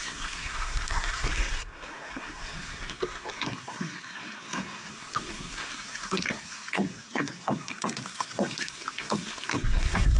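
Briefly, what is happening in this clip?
Canoe paddling on calm water: paddle strokes splashing and dripping.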